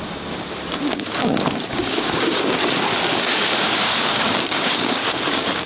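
A clear plastic bag crinkling and rustling as hands grip and shift it inside a woven bamboo basket. A dense, loud crackle starts about half a second in.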